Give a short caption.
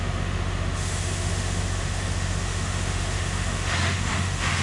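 Hitachi EX3600 mining excavator's Cummins QSK60 diesel engine running steadily with a low hum.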